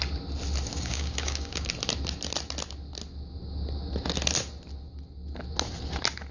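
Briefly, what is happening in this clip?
A shiny blind-bag packet being crinkled and torn open by hand, in repeated clusters of crackling with short pauses between them.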